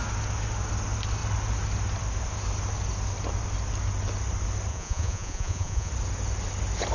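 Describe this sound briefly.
Steady, high-pitched chirring of an evening insect chorus, with a low rumble underneath and a few faint clicks scattered through.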